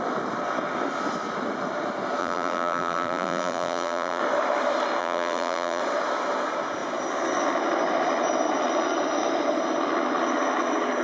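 Bell 206B-3 JetRanger III helicopter running, its Allison 250 turboshaft whining over the rotor noise. The sound grows louder about halfway through as the helicopter lifts off into a low hover.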